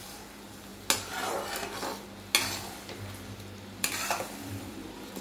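A spatula stirring jaggery syrup as it boils in a kadai: three scraping strokes about a second and a half apart over the faint sizzle of the bubbling syrup, at the stage where the jaggery has melted and is being cooked down to syrup.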